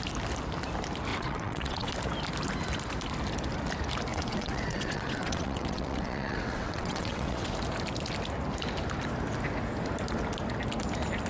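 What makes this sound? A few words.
swans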